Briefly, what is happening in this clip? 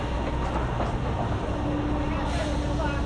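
Fire hose spraying water: a steady, dense hiss that does not let up, over a low, steady engine drone.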